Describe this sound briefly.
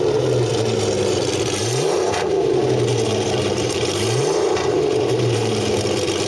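Maserati 250F Formula One car's engine warming up, the throttle blipped over and over.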